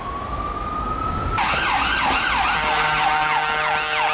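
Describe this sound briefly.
UK emergency vehicle sirens in a run of short clips. First an ambulance siren with quick up-and-down sweeps.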